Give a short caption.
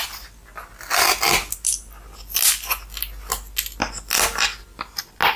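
Small die-cut pieces being pushed out of a printed puzzle board one after another: irregular sharp pops and snaps, with the loose pieces clicking onto a tabletop and the board scraping and rustling under the fingers.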